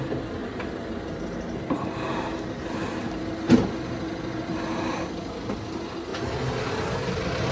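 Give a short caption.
A vehicle engine idling, a steady hum.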